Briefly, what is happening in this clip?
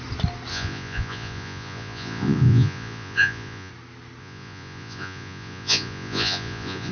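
Close-up mouth sounds of a man chewing crunchy fried pork rinds, with scattered crisp crunches and clicks.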